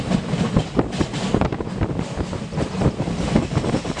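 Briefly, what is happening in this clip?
Passenger train running at speed, heard from a coach window: a steady rumble with wheels clattering over the rail joints.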